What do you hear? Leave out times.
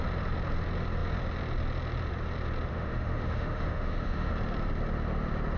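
Motorcycle engine running steadily while riding at road speed, mixed with a steady rumble of wind and road noise.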